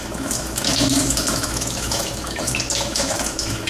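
Water being poured into a glass jar: a faint, uneven trickle and splash.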